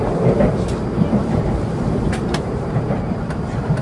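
Cabin noise inside a Hokuriku Shinkansen train running on its final approach to its terminus: a steady low rumble with a few sharp clicks.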